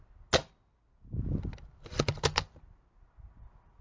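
Airsoft guns firing: a single sharp crack about half a second in, then a short low rumble, then a quick volley of about five cracks near the middle.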